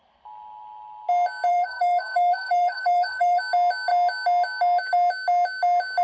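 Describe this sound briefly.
Midland weather alert radio sounding its alert for a tornado watch.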